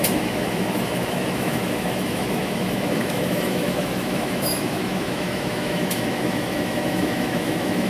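Steady low hum and hiss of a running reef aquarium's pumps and water flow, with a couple of faint clicks.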